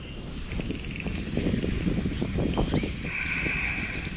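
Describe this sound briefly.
Outdoor noise on a fishing kayak drifting on a lake: a steady low rush of wind and water.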